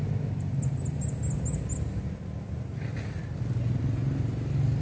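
Steady low hum of an engine running, as from a vehicle near the bank, with a quick run of about six high chirps about a second in.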